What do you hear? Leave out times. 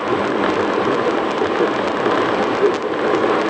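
Steady road and tyre noise inside a car cruising at highway speed, with a faint radio voice running underneath.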